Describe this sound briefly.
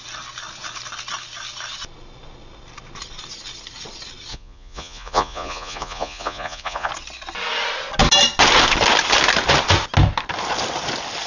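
Kitchen food-prep sounds: glass bowls clinking against a steel pot as ingredients are tipped in.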